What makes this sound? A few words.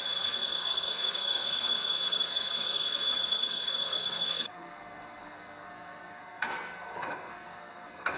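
machinery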